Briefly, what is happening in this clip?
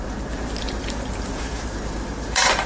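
Metal tongs and a serving spoon clicking and tapping against a ceramic pasta plate while tofu noodles, shrimp and cream sauce are served.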